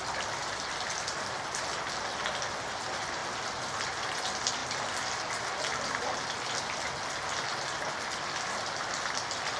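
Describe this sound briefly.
Steady rain falling: an even hiss with scattered louder drips and ticks of drops striking nearby surfaces.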